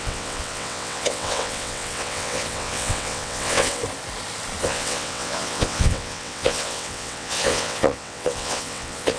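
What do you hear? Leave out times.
Boiled potatoes being mashed in a pot with a plastic potato masher: irregular soft knocks and squishes as the masher presses down against the pot, over a steady hiss.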